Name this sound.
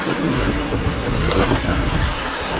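ocean waves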